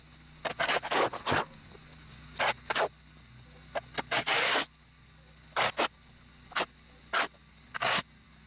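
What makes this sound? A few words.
shovel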